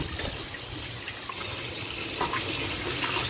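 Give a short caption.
Tap water running into a steel bowl in a stainless steel sink, splashing over raw duck meat being rinsed by hand.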